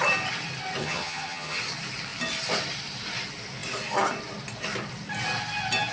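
Chicken in thick masala sizzling in a nonstick wok while a spatula stirs and scrapes it, with a few separate strokes across the pan. The chicken is being cooked down as chicken kosha.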